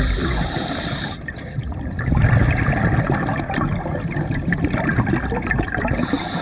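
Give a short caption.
Scuba diver breathing through a regulator underwater.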